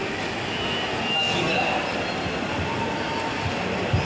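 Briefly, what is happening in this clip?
Indistinct voices over a steady hubbub, echoing in a large indoor hall.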